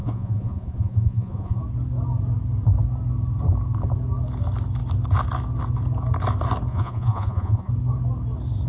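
A trading-card pack wrapper being torn open and crinkled by hand: a few thumps of handling, then a run of crackling rustles from about four and a half to seven and a half seconds in, over a steady low hum.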